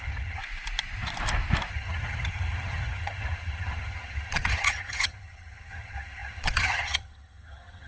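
Two shotgun shots about two seconds apart, with two quicker sharp clacks just after the first. A steady rushing noise runs before the shots.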